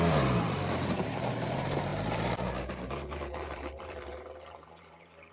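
Vintage off-road 4x4's engine revving up once, then running steadily as the vehicle drives away, fading gradually over the last few seconds.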